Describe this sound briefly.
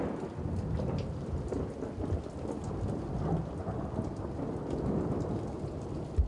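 Rolling thunder in long, low rumbles that swell and fade in several waves.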